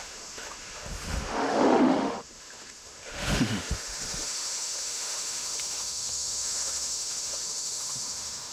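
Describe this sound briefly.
Kayak paddles dipping and splashing.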